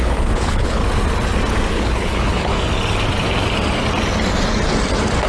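A few light footsteps on composite decking, the loudest a sharp knock just after the start, over a low steady rumble.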